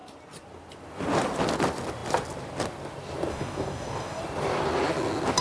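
Box cutter blade scraping and cutting at the thick rubber outer jacket of an e-rickshaw charging cable, slitting it open to reach the wires inside: an irregular scratching with small clicks that starts about a second in.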